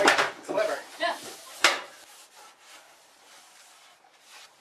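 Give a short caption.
Knocks, scrapes and clatter of wicker furniture being shifted and a plywood cabin-floor panel being lifted aside in a wooden boat's cabin, in irregular bursts with quieter gaps.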